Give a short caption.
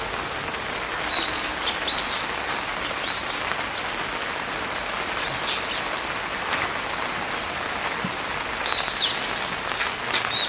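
Steady light rain falling on the ground, with a bird giving short high chirps a few times.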